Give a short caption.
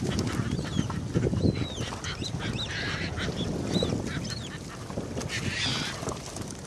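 A gillnet being hauled hand over hand over the gunwale of a wooden fishing canoe: water splashing and sloshing, and the net and fish slapping against the hull in short noisy bursts. A series of short, high squeaky calls comes early on, its source unclear.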